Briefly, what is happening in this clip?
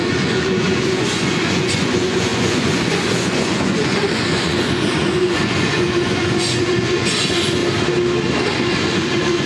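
Freight train of covered hopper cars rolling past: a steady rumble with the clickety-clack of wheels over the rail joints, and a steady tone running underneath.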